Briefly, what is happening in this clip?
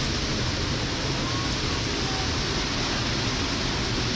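River water rushing steadily over rocks, a continuous loud rushing noise that does not change.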